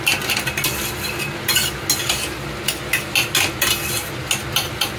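Metal spatula stirring diced beetroot and potatoes in a stainless steel kadhai, scraping and clinking against the pan in quick, irregular strokes about three a second, over a steady hiss.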